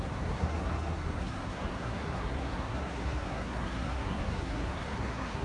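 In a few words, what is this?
rain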